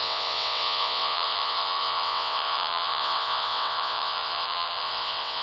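HO scale model train of double-stack container cars rolling past on the track, a steady rattle of small metal wheels over rails and joints.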